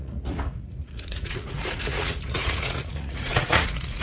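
Clear plastic bags holding cables and small connectors crinkling as they are handled and lifted out of the packing.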